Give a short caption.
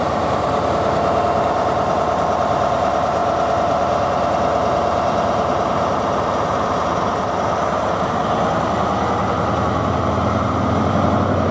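Class 43 HST power car's diesel engine running close by as the train moves slowly along the platform.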